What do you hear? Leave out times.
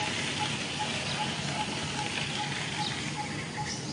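Outdoor ambience of birds and insects.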